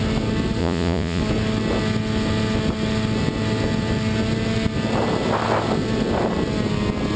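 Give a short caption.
A radio-controlled paracopter's motor and propeller running steadily in flight, heard from on board, with brief gusts of wind buffeting the microphone.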